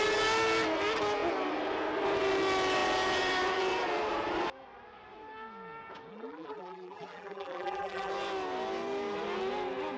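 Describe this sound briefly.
Rallycross cars racing at full throttle. Open-wheel buggies pass close, their engines rising and falling in pitch through gear changes.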